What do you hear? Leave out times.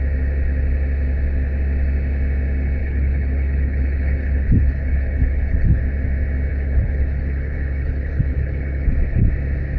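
Fire truck's engine and aerial ladder hydraulics running steadily as the ladder rotates, a low drone with a steady higher whine.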